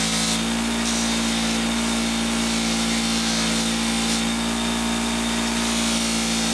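Electric bench buffer running steadily with a loud, even motor hum while a small aluminium valve stem is held against its cloth buffing wheel to strip the anodizing. Short hissy surges come about half a second in and around three and a half seconds in.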